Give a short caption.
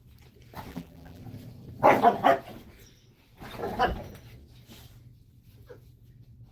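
Cane Corsos barking in a scuffle, the female snapping at the stud male: three short loud outbursts.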